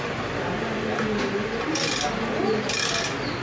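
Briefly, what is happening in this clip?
Ratchet wrench clicking in short spells on a nut at an old motorbike's rear wheel hub, about six quick bursts with pauses between.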